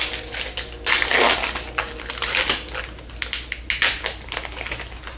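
Foil wrapper of an Upper Deck hockey card pack being torn open and crumpled. It crinkles in several bursts, loudest about a second in, with more crackling about a second and three seconds later.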